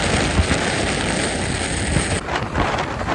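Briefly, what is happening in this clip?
Wind buffeting the microphone of a camera on a motorcycle riding at highway speed, a dense rushing noise that swells and drops in gusts.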